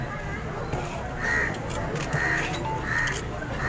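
A bird calling four times in an even series, short calls a little under a second apart, over faint background voices.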